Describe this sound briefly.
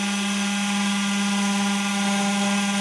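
Makera Carvera Air desktop CNC spindle running at steady speed, a constant pitched hum with higher ringing overtones, as its engraving bit carves a resin workpiece turning on the rotary axis.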